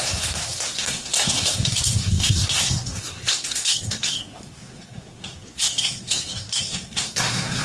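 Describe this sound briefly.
Bamboo leaves and stalks rustling as they are pulled and shaken.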